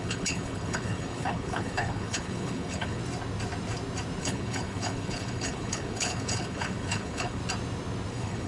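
Hand ratchet clicking as the rear brake caliper hardware is bolted back on: scattered ticks at first, then a fast, steady run of clicks from about halfway through.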